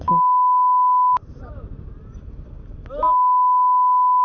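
Censor bleeps: a steady 1 kHz tone that replaces all other sound, once for about a second near the start and again from about two and a half seconds in. Between them there is faint road and street noise.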